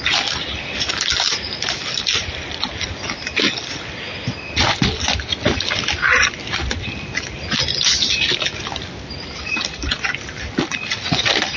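Footsteps crunching through dry leaf litter and twigs on a forest floor: irregular crunches and snaps at an uneven walking pace.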